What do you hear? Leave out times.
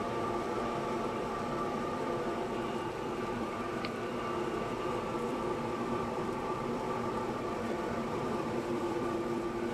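A few light clicks as the bowl is fitted into the chuck.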